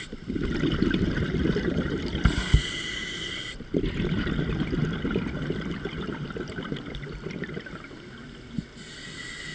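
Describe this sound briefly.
Scuba diver breathing through a regulator underwater: short hissing inhales through the demand valve alternate with longer bubbling rushes of exhaled air. There are about four breaths.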